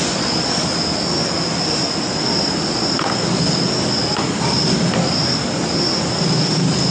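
A cricket trilling steadily in one high, thin note, with two faint clicks, about three and four seconds in.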